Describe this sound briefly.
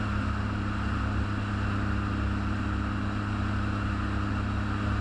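Atol 650 LSA amphibious light aircraft in level flight.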